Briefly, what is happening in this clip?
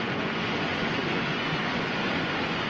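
A steady, even hiss with no change in level and no distinct events.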